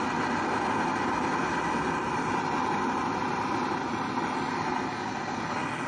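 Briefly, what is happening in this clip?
Butane canister torch.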